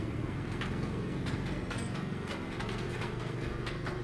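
A motor vehicle's engine running steadily, its pitch shifting a little partway through, with scattered light clicks over it.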